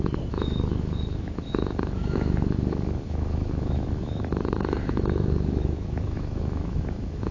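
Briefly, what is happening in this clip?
Calico cat purring steadily, recorded up close.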